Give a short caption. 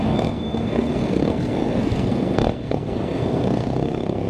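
Several motorcycles riding together in a group, their engines running and revving up and down, with wind rushing over the microphone as the bike moves.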